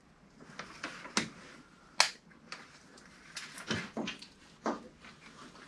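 Scattered light clicks and rustles of hands working through an engine wiring harness and handling plastic electrical connectors, with one sharper click a little over one and a half seconds in.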